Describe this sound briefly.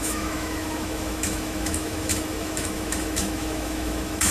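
Computer keyboard keys tapped one at a time, spaced irregularly.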